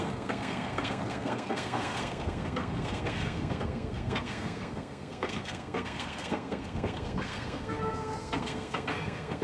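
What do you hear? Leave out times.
The K 92 steam locomotive and its train running along the track, heard from the car just behind. It makes a busy, irregular clatter of clicks from the wheels and running gear.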